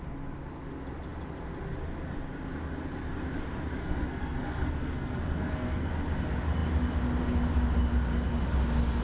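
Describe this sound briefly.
A diesel-hauled freight train passing close by.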